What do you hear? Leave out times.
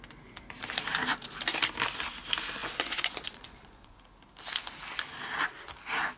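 A sheet of origami paper crinkling and rustling as it is folded and creased sharply by hand, in spells of crackling broken by a few short pauses.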